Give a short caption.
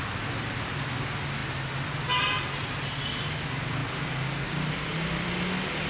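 Street traffic.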